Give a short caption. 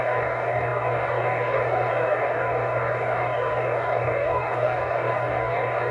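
Binatone 5-star FM CB radio's speaker giving steady receiver hiss with a faint, steady 1 kHz test tone in it: a signal-generator signal of about 0.2 microvolts, right at the limit of the receiver's sensitivity. A low steady hum sits underneath.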